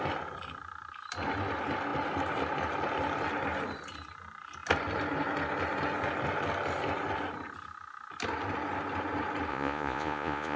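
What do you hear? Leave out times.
Small bucket-type washing machine washing.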